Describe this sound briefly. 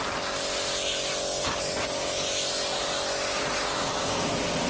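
Bormann Pro BPW 5000 pressure washer running under the trigger, its motor and pump humming steadily with a hissing spray.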